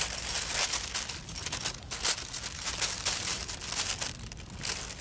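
Thin plastic carrier bag crinkling and rustling in quick, uneven spurts as a cat scrambles about inside it.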